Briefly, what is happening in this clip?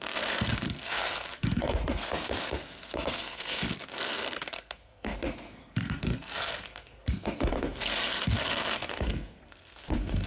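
Aerial fireworks going off in a rapid barrage: many sharp bangs of bursting shells over a dense crackle, with a few brief lulls.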